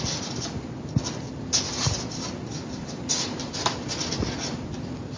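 Stiff paper IQ lamp pieces rustling and scraping against each other as they are bent, twisted and slotted together by hand, with a few soft taps and clicks.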